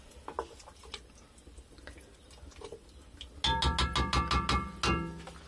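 Metal spoon clanking against a cooking pot: a quick run of about ten ringing strikes over a second and a half, about three seconds in, with a few light clicks before it.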